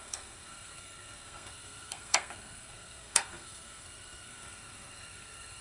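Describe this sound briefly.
Light, irregular clicks and taps of a combination wrench on the 10 mm bolt of a Honda GX240 carburetor's fuel sediment bowl as the bowl is refitted and the bolt is tightened snug.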